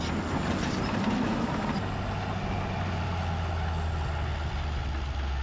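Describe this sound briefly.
Heavy diesel earthmoving machinery running steadily, its engine note dropping to a lower pitch at times, with scattered clicks and knocks.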